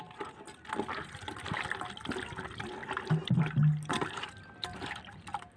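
Water sloshing and splashing in a steel bowl as a hand rubs and washes pieces of climbing perch, loudest about three seconds in.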